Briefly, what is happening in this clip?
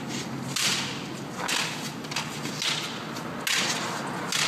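Bamboo shinai swords clacking against each other and against a plastic toy lightsaber in a sparring drill.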